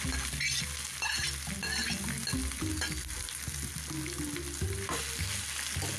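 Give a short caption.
Spiced mashed potato frying in hot oil in a non-stick pan while a metal spoon stirs and presses it: a steady sizzle, with scrapes and clicks of the spoon against the pan now and then.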